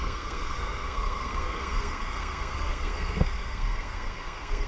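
Motorboat engine running steadily under way, with a heavy low rumble of wind on the microphone and a brief knock about three and a half seconds in.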